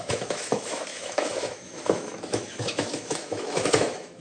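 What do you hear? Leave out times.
A cardboard cake-mix box and the packet inside it being struggled open: continuous crackling and rustling of cardboard and wrapper with many sharp clicks and crinkles.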